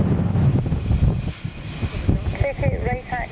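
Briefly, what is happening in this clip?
The twin General Electric F404 jet engines of a McDonnell Douglas CF-18 Hornet run with a low rumble as the fighter rolls along the runway, with gusts of wind on the microphone.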